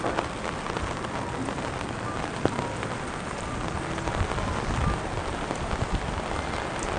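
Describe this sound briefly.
Light rain falling, with scattered small drips and ticks.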